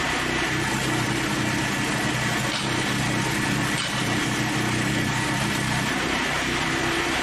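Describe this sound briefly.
Engine of an MJH1000 hydraulic portable sawmill running steadily, with a thin high whine over the engine note and a few faint clicks.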